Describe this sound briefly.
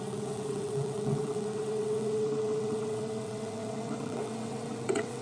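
A steady tone that slowly rises in pitch, over a low electrical hum.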